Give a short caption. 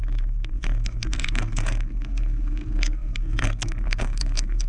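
Mountain bike riding fast over dirt singletrack, heard from a camera mounted on the bike: a loud, steady low rumble of wind on the microphone, with frequent rattles and knocks as the bike runs over roots and bumps.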